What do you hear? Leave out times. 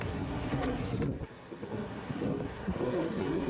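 Wind buffeting the microphone over the steady rumble of speedboat engines and water sloshing against the hulls, broken by two sudden shifts in the sound.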